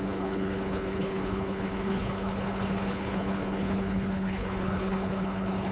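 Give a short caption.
Crawler bulldozer's diesel engine running steadily under load.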